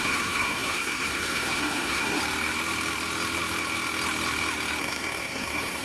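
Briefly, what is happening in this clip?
Small engine of a power weeder running steadily.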